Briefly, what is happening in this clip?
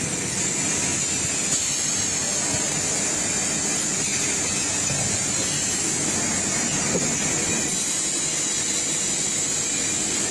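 Automatic hot foil stamping machine running: a steady, even mechanical noise with a constant hiss.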